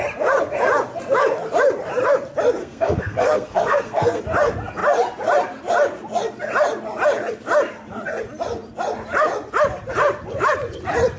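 Dogs barking in quick succession, about three short barks a second without a pause, while wrestling in rough play.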